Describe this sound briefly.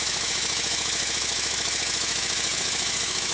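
Model Stuart triple expansion engine running steadily, with a constant exhaust hiss and the rattle of its working parts. It is being run to test the newly sealed exhaust manifold and cladding for leaks, and it holds without leaking.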